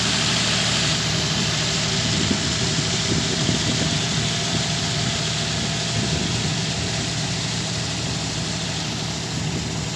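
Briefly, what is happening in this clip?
John Deere 5050D tractor's three-cylinder diesel engine running steadily under load while it drags a rotary tiller through flooded paddy mud. It grows gradually fainter as the tractor moves away.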